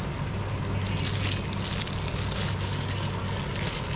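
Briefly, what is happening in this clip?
Packaging being handled.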